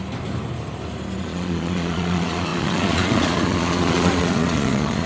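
A motor vehicle engine running steadily and growing louder.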